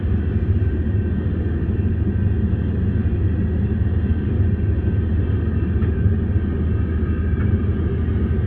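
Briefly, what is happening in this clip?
Union Pacific freight train's cars rolling steadily past a grade crossing: a continuous low rumble of wheels on rail, heard through a car's windshield.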